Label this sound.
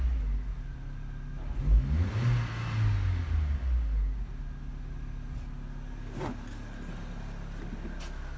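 car engine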